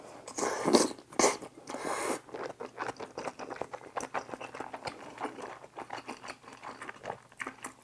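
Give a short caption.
Close-miked eating sounds of a person chewing chewy tteokbokki rice cakes in sauce with melted cheese.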